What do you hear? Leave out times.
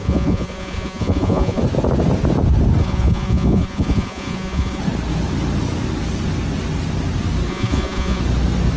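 Vehicles driving past one after another with their engines running, and a series of short car-horn toots.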